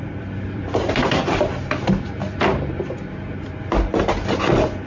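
Irregular rustling of a shopping bag and tissue paper, with a few short knocks as glass candle jars are handled and set down.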